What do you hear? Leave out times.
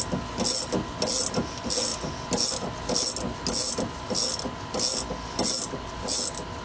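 Ratcheting box-end wrench (GearWrench) working the upper shock-mount nut off a Honda Civic rear shock.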